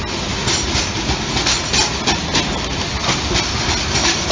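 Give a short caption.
Freight train of steel grain hopper wagons rolling past with a steady low rumble and continual clickety-clack of wheels over rail joints.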